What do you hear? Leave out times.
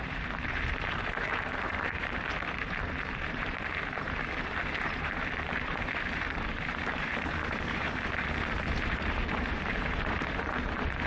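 Mountain bike tyres rolling over a stony gravel trail: a steady crackle of many small clicks from stones under the tyres, with a low rumble underneath.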